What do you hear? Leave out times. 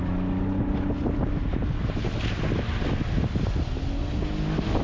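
A small fishing boat's engine running.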